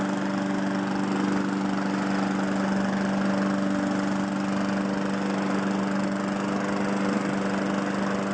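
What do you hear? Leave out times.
Briggs & Stratton 4.0 hp single-cylinder mower engine running steadily at speed, its carburetor freshly cleaned of gunk and water so it now keeps running.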